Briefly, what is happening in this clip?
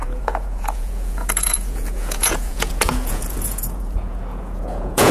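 Bolt-action F-Class target rifle being worked between shots: a run of sharp metallic clicks and clinks as the bolt is cycled, the spent brass case ejected and a fresh round chambered.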